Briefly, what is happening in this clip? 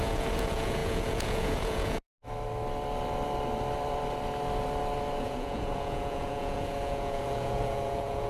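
Can-Am motorcycle engine running with loud wind rush, first steady at highway speed. After a brief dropout its pitch climbs and falls back several times, as with acceleration and gear changes.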